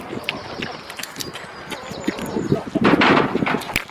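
A goat's muzzle close up at the microphone: small clicks and rubbing noises, with a louder burst of noise about three seconds in and a sharp click near the end.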